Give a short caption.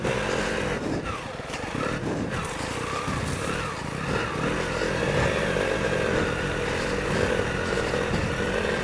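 Honda CRF300 Rally's single-cylinder engine running at low speed on a rough dirt trail, its revs rising and falling, with knocks and rattles from the bumps.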